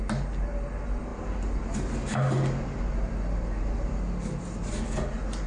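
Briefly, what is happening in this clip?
Kitchen knife slicing through small yellow tomatoes and knocking on a thick wooden chopping board.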